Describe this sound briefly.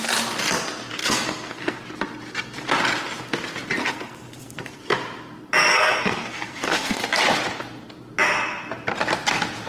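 Cardboard boxes of aerosol bug-fogger cans being opened and unpacked: rustling and scraping of cardboard in several spells, with a few sharp knocks as the metal cans are handled and set down on a countertop.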